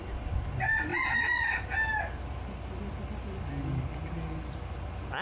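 A rooster crowing once, a stepped call of about a second and a half starting about half a second in. A brief sharp sound follows near the end.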